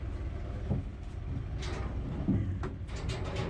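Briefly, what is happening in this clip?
Caged feeding vehicle's engine running with a steady low rumble, with a few short knocks and rattles from the vehicle.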